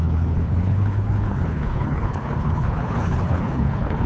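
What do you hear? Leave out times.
Road traffic passing close by on a bridge: a steady wash of car tyre and engine noise.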